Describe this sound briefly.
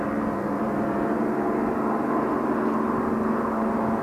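Diesel locomotives, Class 55 Deltic 55009 and Class 66 66082, working under full power ('thrash'). The engines make a loud, steady drone with several held tones.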